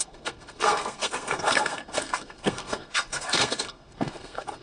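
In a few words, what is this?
sheet metal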